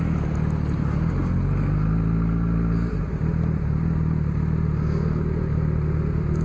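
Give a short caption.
Honda CB1000R's inline-four engine running at low speed in traffic.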